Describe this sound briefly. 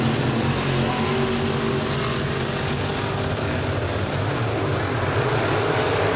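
A pack of dirt-track crate late-model race cars running flat out together, their V8 engines making a dense, steady drone.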